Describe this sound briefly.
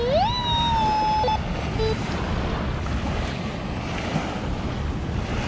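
Surf washing on the beach with wind buffeting the microphone.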